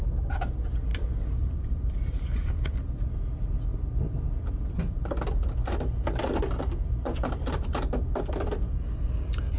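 Trading cards being handled on a table: scattered light clicks and taps, most of them in the second half, over a steady low hum.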